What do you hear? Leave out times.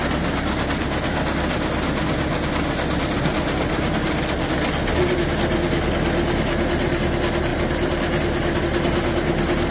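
Rice combine harvester's engine running steadily with a deep hum.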